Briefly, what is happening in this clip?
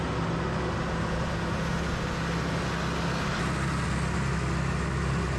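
Bulldozer's diesel engine running steadily under way.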